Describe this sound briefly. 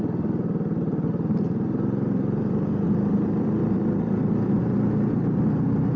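Honda CB400SS single-cylinder engine running under way, heard from on the bike over wind and road noise.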